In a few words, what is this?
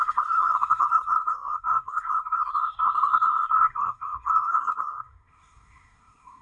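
zebra dove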